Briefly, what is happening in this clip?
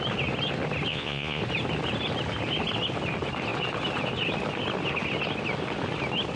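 A large flock of ducklings peeping constantly as they crowd around feed tubs.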